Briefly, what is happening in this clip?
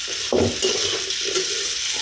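Cubed potatoes frying in oil in a steel pan, sizzling steadily, while a metal spoon stirs and scrapes against the pan in short, irregular strokes.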